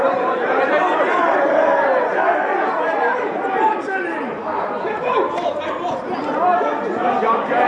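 Many voices at a rugby match shouting and calling over one another, none of it clear enough to make out as words, during open play and a ruck.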